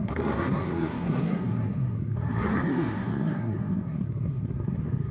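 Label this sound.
motorcycle engine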